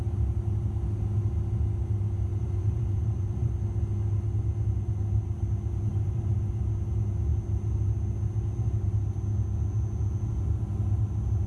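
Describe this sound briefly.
Cabin noise of a Bombardier Q400 turboprop heard from a window seat beside the engine: the six-bladed propellers give a loud, steady low hum with evenly spaced overtones, and a thin high whine sits above it.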